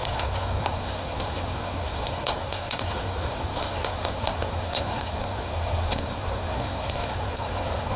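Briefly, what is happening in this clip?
Origami paper being folded and creased by hand: scattered soft crackles and sharp little clicks of stiff paper, irregular, with a few louder snaps here and there.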